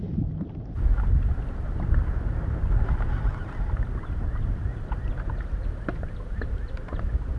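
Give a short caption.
Gusty wind rumbling on the microphone over small waves lapping against a bass boat's hull, with irregular light ticks and slaps.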